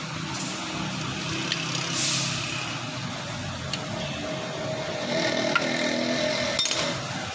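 Toyota Vios car engine idling with a steady low hum, and a few light metallic clicks. A fainter higher tone comes in about four and a half seconds in and fades out near the end.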